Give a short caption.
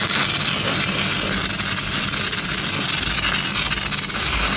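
Aerosol can of carburetor foam cleaner spraying onto a plastic coolant reservoir.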